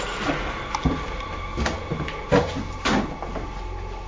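Scattered scuffs and knocks of people moving about a small room, a few brief irregular bumps over a faint low hum.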